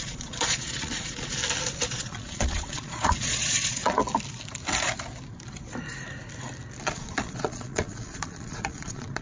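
Cardboard trading-card hobby box and its plastic shrink-wrap being handled on a desk: scattered crinkles, taps and knocks, loudest about three to four seconds in.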